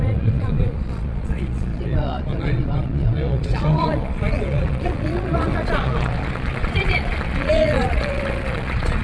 anti–nuclear power, in front of the Plaza, Broadcast sound and traffic noise, Sony PCM D50 + Soundman OKM II
6 September, ~21:00